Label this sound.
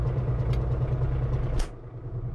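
tractor engine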